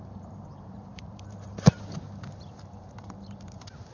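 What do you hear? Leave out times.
Placekicker's foot striking an American football off a kicking holder.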